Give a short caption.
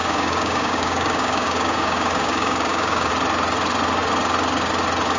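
Super 8 film projector running steadily, a continuous mechanical whir and clatter with a constant hum.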